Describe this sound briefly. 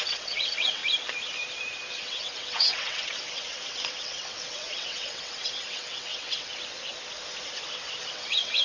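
Wild birds calling.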